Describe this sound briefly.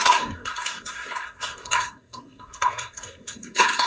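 Metal necklace pieces clinking and jingling in several short bursts as the necklace is handled and fastened at the neck.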